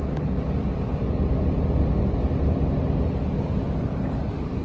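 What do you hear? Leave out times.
2014 Trane XB13 central air-conditioner condensing units running: a steady rush of condenser fan air over a low hum.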